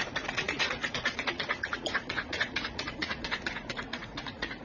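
Thin lake ice cracking and snapping under a person running across it: a rapid run of sharp clicks, many a second, loudest about a second in and slowly thinning out.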